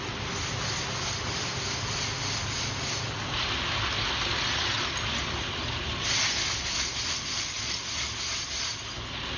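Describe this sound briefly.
Loose metal lamp-holder shells clattering as they are shaken out of a plastic basket into a hexagonal metal drum, over the steady noise of a running machine.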